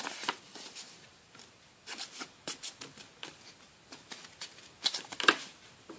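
A trading card being slid by hand into a card sleeve: scattered soft rustles and small clicks of card against sleeve, loudest about five seconds in.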